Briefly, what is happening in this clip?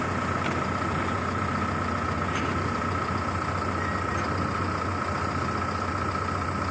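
Heavy diesel construction vehicles (dump trucks and an excavator) running with a steady engine drone.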